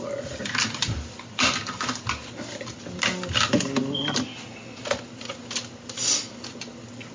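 Kitchen clatter: irregular sharp clicks and knocks of utensils and dishes being handled, the loudest about one and a half seconds in, over a steady low hum.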